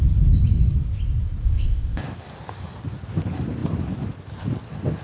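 Outdoor background: a low rumble with a bird giving a short, falling chirp over and over, about every half second. About two seconds in, the rumble stops abruptly, leaving a quieter background with a few faint ticks.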